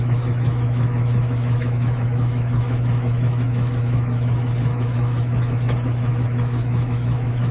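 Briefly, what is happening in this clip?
Washing machine running with a steady, unchanging low motor hum and a few faint ticks.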